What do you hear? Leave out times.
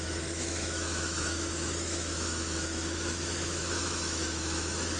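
Heavy construction machine's diesel engine running at a steady speed: a constant low hum with an even tone above it.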